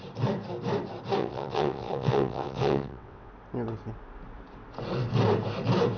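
Japanese hand saw cutting through a block of wood in quick back-and-forth strokes, about three a second, with a brief pause about halfway through before the strokes resume.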